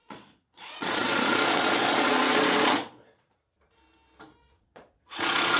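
Makita 18V cordless drill/driver running screws through a plywood support strip into the edge of a table-saw outfeed table, in two runs of about two seconds each with a pause between.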